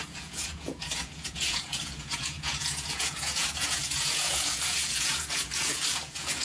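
Crisp organza fabric rustling and crinkling in irregular bursts as it is handled and unfolded, over a low steady hum.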